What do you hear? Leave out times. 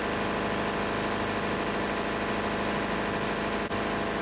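Engine of a Wood-Mizer LT70 sawmill running steadily while the mill's hydraulics are worked.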